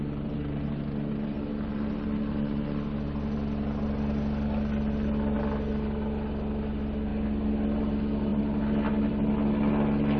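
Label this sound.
helicopter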